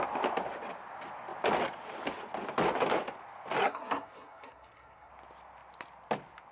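Hunting gear being handled and loaded into a truck and boat: a run of irregular clunks and knocks, the loudest about one and a half to three and a half seconds in, then two sharp knocks near the end.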